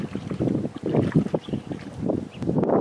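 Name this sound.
water splashing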